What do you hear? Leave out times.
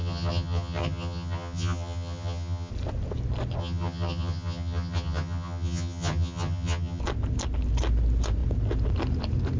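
Close-miked eating.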